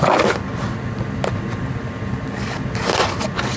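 Knife slitting the tape on a cardboard shipping box: a few short scraping cuts near the start, about three seconds in and again at four seconds.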